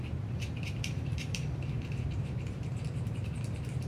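Light clicks and scratches of a small plastic and metal nut being threaded by hand onto a UMP3 microinjection pump's syringe holder. A few sharper clicks come about a second in, with fainter ticks after, all over a steady low hum.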